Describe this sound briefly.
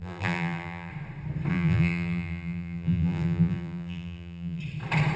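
Squash rally.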